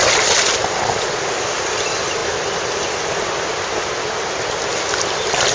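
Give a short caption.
A river's current running steadily over rocks and riffles.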